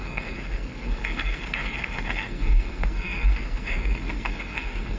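Mountain bike rolling down a dirt singletrack: the tyres crunch over dry leaves and the frame and drivetrain rattle, over a low rumble of wind and jolting on the camera. There are a couple of harder knocks about two and three seconds in.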